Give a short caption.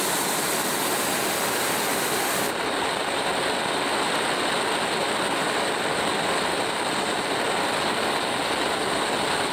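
Blowtorch flame burning with a steady rushing hiss.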